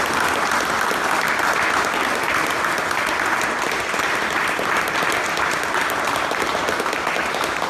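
Small audience applauding steadily: many hands clapping at once.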